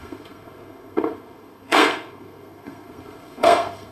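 Small magnets clacking onto a metal whiteboard as they are moved. There are two sharp clacks about a second and a half apart, with a fainter tap just before the first.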